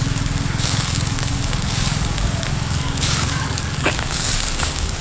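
Charcoal embers crackling under a spit-roasted chicken, with a faint sizzle and a steady low rumble underneath. There is one sharp crack about four seconds in.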